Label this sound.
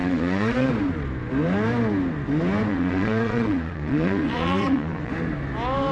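snowmobile engine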